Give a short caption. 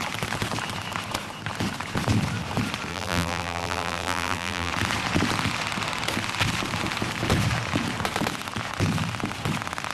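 Battle-reenactment blank gunfire.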